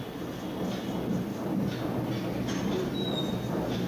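Marker pen writing on a whiteboard: a few faint scratchy strokes and one short squeak near the end, over a steady background hiss.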